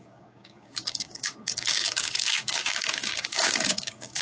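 A foil Donruss football card pack being torn open, its wrapper crinkling and crackling. It starts about a second in.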